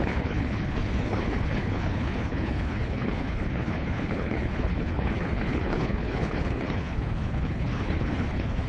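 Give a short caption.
Loud, steady rush of wind over the microphone of a camera riding on a Multiplex Easystar electric foam glider in flight, mixed with the noise of its electric motor and pusher propeller.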